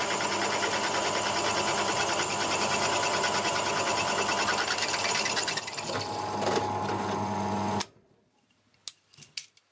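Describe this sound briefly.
A metal-cutting bandsaw runs through a piece of steel angle.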